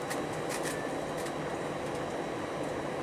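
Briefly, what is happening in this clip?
Airliner cabin noise on the runway after landing: a steady rumble of engines and rolling wheels, with scattered light clicks and rattles of cabin fittings and a faint steady high whine.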